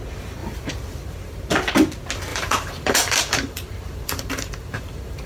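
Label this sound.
handling noise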